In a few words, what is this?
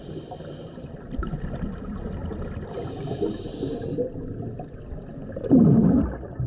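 scuba regulator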